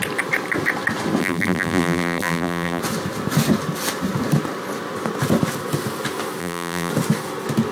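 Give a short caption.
Young Labrador Retriever puppies playing close to the microphone: scuffling, knocks and rustling of paper bedding.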